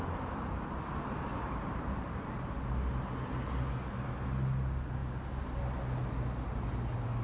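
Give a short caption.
City street traffic: cars driving along an avenue, a steady mix of engine hum and tyre noise.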